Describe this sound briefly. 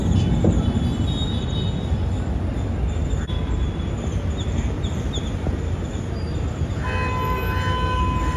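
Distant city traffic.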